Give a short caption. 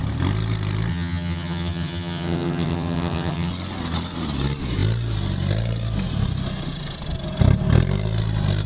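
UAZ off-roader's engine revving up and down under load as it drives through creek water and deep mud, with muddy water churning and splashing. Several sharp knocks stand out.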